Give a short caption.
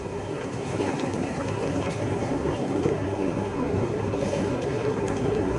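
A spatula clinks and scrapes against a stainless steel pan while chicken pieces are stirred.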